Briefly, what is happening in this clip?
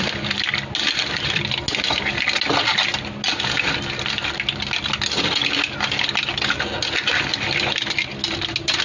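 Metal tongs scraping and clinking against a metal cooking pan and crab shells while cooked seafood and corn are turned in the broth, with liquid sloshing. Continuous irregular clatter with scattered small clicks.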